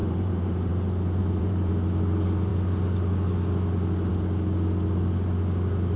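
Steady drone of a van's engine and road noise heard from inside the cabin while driving, a constant low hum with no change in pitch.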